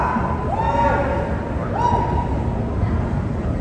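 People shouting long, high-pitched cheers in a gym. One drawn-out yell ends just after the start, then two more follow about a second apart.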